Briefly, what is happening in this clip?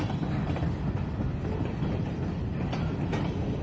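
Freight train of covered hopper cars rolling past close by: a steady rumble of steel wheels on rail with scattered clicks and clacks over the rail joints.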